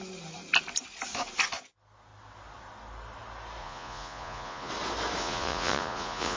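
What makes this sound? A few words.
knocks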